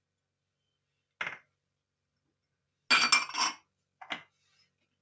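Metal spoon clinking against a pressure cooker as spices are tipped in: a single clink about one and a half seconds in, then a louder cluster of ringing clinks around three seconds in and one more just after.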